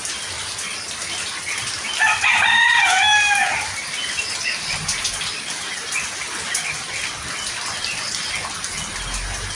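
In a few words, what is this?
rooster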